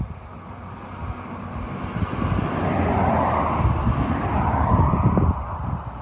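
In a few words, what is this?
pouring water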